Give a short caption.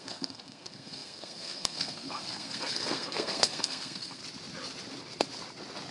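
Rustling leaves and sharp snaps of twigs and stems as a dog and a person push through dense undergrowth.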